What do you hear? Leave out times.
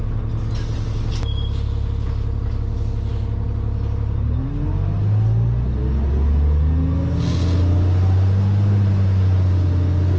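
New Flyer D40LFR diesel transit bus heard from inside. The engine runs steadily.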